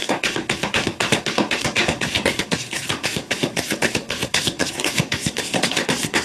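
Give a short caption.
A deck of Light Seers Tarot cards being shuffled by hand.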